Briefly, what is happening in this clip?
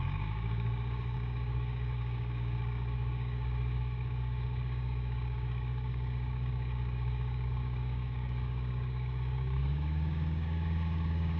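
Brumby 600 light aircraft's piston engine and propeller running steadily on the ground.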